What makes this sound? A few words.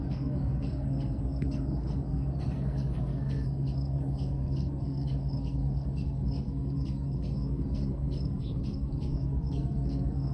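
insect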